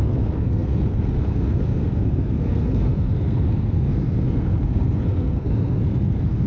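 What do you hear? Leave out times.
Honda CRF1100L Africa Twin's parallel-twin engine running at a steady cruise, under an even low rumble of wind and road noise on the mount-mounted microphone.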